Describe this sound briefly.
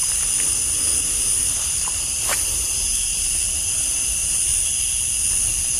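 A steady chorus of night insects held on several high pitches, with soft footsteps through grass and leaf litter and a few faint clicks.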